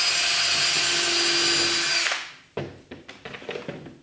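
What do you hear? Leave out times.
Cordless drill driving a screw into a wooden roof truss.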